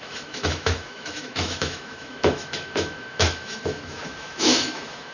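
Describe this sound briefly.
Dough being handled and shaped on a metal pizza pan: scattered knocks and taps.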